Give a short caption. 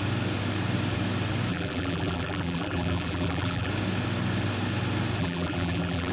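Steady, unchanging low hum of electric workshop machinery running, with no cutting or load changes.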